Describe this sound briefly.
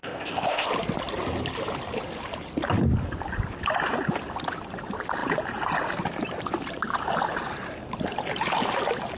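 Partially submerged mud volcanoes venting gas, bubbling and sputtering irregularly through wet mud and shallow water, heard close up from a kayak.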